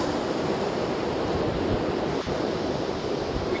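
Steady rush of ocean surf, with wind on the microphone.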